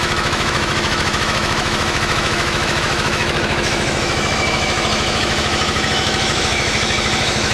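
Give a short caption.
Sawmill machinery running loud and steady: a power-driven circular saw bench cutting planks. The hiss on top of the steady machine noise fades and returns a few times.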